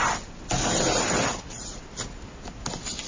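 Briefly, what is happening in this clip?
Playing-type cartomancy cards being handled and drawn from a fanned-out deck: a few soft papery rustles and light flicks of cards sliding against each other.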